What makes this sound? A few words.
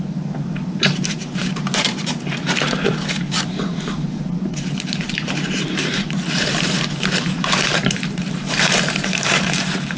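paper wrapper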